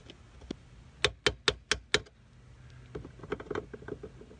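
Screwdriver prying and tapping at a bearing race rusted onto a garden cart's steel axle shaft: five sharp metal clicks in quick succession, then a short scraping rattle. The race is seized to the shaft by corrosion.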